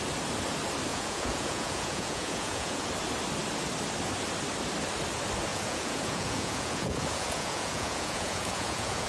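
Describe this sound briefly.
Steady rushing of muddy flash-flood water cascading down a rocky mountainside, mixed with rain.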